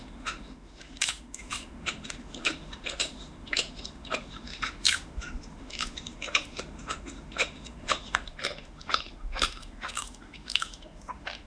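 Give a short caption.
Close-miked chewing of a bacon maple long john donut: a steady run of sharp, irregular clicks and crunches as the bite is worked in the mouth.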